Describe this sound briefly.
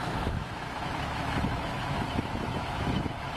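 1980 Ford L9000 dump truck's Cummins NTC290 diesel engine running while the power take-off drives the hydraulic hoist raising the dump bed.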